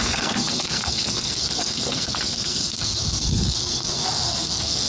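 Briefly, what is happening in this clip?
Steady high-pitched insect chorus, with a few soft knocks and rustles scattered through.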